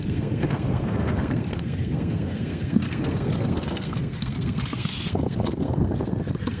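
Wind rumbling on the microphone, over irregular small clicks and knocks of a monofilament fishing net being handled against a plastic container, with a brief hiss about four and a half seconds in.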